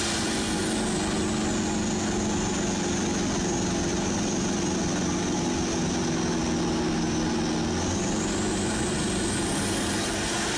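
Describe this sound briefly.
Toyota Innova's tuned 1KD turbodiesel engine pulling at highway speed, around 140 km/h, under heavy wind and road noise.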